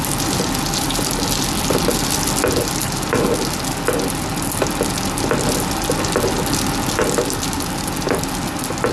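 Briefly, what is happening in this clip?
Sfenj dough fritter deep-frying in hot oil in a frying pan.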